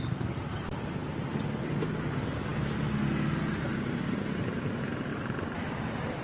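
Motor scooter engine running steadily, its low hum shifting slightly in pitch as the engine speed changes.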